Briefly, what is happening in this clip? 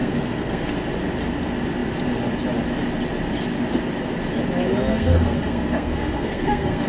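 Steady indoor store hum with a faint constant high tone.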